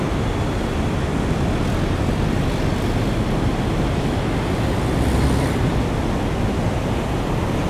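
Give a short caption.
Steady outdoor wash of rain and wind noise mixed with road traffic, with a low rumble underneath.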